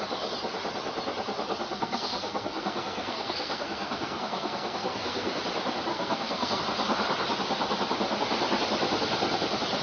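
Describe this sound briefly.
Steam locomotive approaching under power, its exhaust beating in a fast even rhythm that grows steadily louder as it nears.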